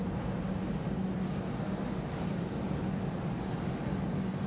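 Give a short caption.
EDRO DynaWash three-pocket end loader washer-extractor running its wash/rinse step: a steady low machine drone of drum and drive motor, with a thin high whine above it.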